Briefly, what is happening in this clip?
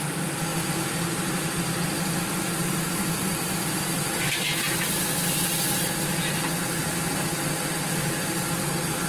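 Mini rice sheller machine running steadily, belt-driven by a 20 hp electric motor, with a constant mechanical hum.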